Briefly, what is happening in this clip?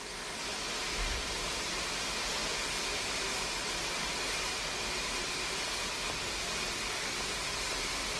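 LMS Princess Coronation class steam locomotive standing and blowing off steam, a loud steady hiss.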